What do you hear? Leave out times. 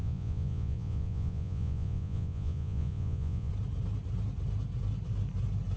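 A cammed Chevrolet Silverado V8 with a Brian Tooley stage 3 camshaft and no catalytic converters, idling steadily.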